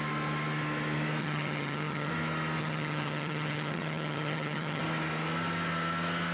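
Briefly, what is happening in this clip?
Snowmobile engine running steadily while towing a sled with two riders, heard from the machine itself.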